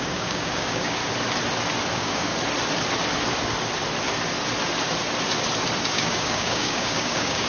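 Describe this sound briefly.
1979 Casablanca Columbia II ceiling fan running, its wooden blades moving air with a steady, airy hiss.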